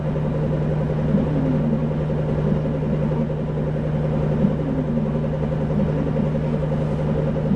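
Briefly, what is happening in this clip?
Isuzu 2PG-LV290N3 city bus running steadily, its diesel engine holding an even hum with no rise or fall in pitch.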